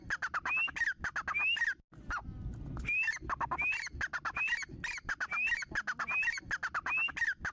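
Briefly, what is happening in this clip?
Grey francolin (teetar) calling loudly.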